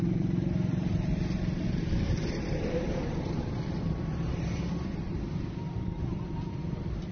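A motor vehicle's engine running steadily with a low rumble, easing off slightly over the seconds.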